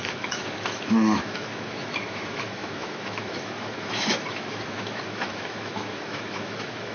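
A person eating: faint chewing with small clicks of mouth and utensils. There is a short hum about a second in and a brief breathy rush about four seconds in.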